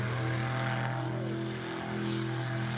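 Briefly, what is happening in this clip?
Rat-rod hot rod engine held at high revs through a burnout, its rear tyres spinning and smoking. The pitch holds steady with a few brief dips.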